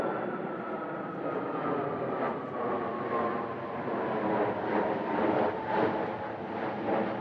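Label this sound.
jet aircraft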